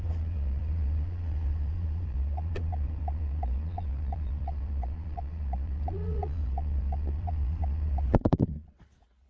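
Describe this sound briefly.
Low rumble of a car driving, heard from inside the cabin.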